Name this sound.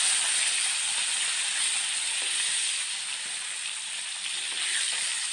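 frying fish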